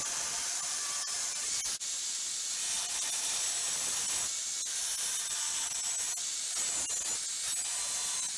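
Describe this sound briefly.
Power tool cutting or grinding the steel of a motorcycle brake disc, a steady hissing run.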